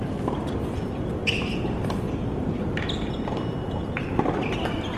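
Tennis rally on a hard court: several sharp racket-on-ball hits, the clearest about one and a half seconds in, with short high squeaks between them.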